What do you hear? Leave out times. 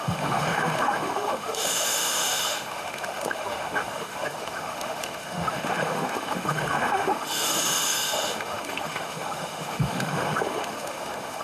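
Diver breathing through a scuba regulator underwater.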